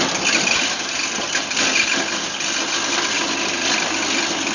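Household electric corn sheller running under load with maize cobs being fed in: its 2800 rpm motor hums steadily while the drum strips the kernels off in a continuous, dense rattle.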